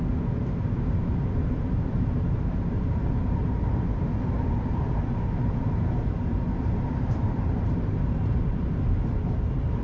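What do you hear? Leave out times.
Class 331 electric multiple unit heard from the driver's cab: a steady low rumble.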